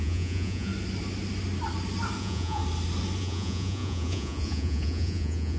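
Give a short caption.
Wind buffeting the microphone.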